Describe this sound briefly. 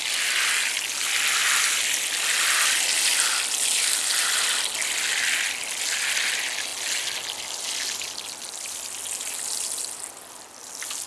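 Water showering from a plastic watering can's rose onto loose compost.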